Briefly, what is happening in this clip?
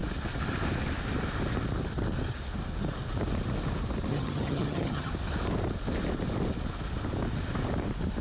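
Wind buffeting the microphone while riding a mountain bike: a loud, steady rush heaviest in the low end.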